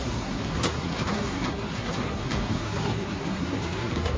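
Steady low rumble of a car ferry under way, with a couple of faint clicks about one and two and a half seconds in.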